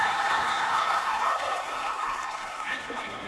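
Theatre audience applauding with high-pitched cheering, loud at first and dying down over the last two seconds.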